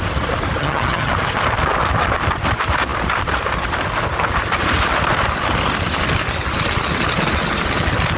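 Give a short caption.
Steady rushing wind on the microphone mixed with water noise around a flats skiff's hull, with dense crackling throughout and no clear engine tone.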